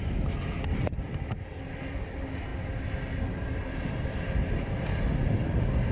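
Low, steady rumble of a large boat's engines, mixed with wind buffeting the microphone.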